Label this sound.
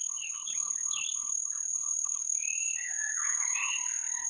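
birds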